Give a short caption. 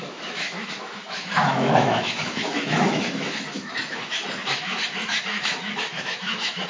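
A Rottweiler and a pug panting hard and scuffling during rough play, with small clicks and rustles of movement throughout.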